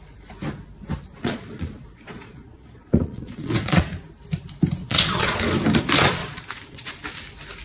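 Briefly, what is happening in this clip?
A cloth rubbed and wiped over a cardboard box, with light taps and handling clicks.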